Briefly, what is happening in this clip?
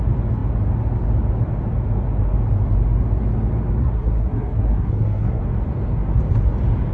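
Steady road and engine noise heard inside a moving car's cabin: a low, even rumble of tyres and engine.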